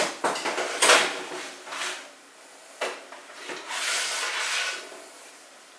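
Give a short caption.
Metal baking sheet and oven rack clattering as a tray is slid into an oven and the oven door is worked.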